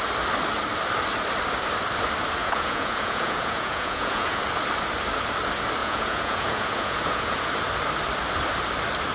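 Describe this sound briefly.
Steady rushing background noise.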